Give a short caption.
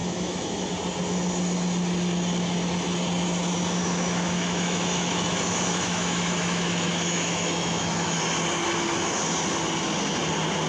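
Boeing 737-800's CFM56-7B turbofan engines running at taxi idle as the airliner taxis: a steady hum and jet whine.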